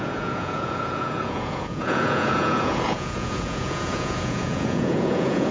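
A hairdryer running with a steady whine, which the owner takes for worn bearings. About one and a half seconds in, a louder rushing hiss starts as the propane foundry burner is lit, and the burner then keeps burning with a steady rush.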